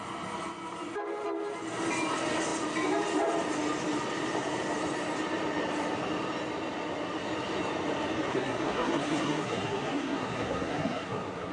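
Amtrak Pacific Surfliner passenger train passing close by: a diesel locomotive and bilevel cars running over the rails. It is loudest in the middle and fades away near the end.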